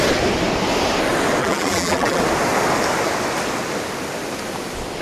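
Ocean surf washing onto a beach: a steady rush of noise that eases a little after the middle.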